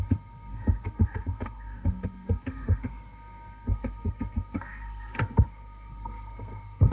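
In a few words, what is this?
computer clicks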